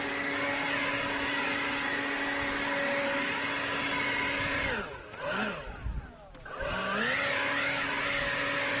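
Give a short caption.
Handheld leaf blower running at full speed with a steady whine, let off and spun up again several times.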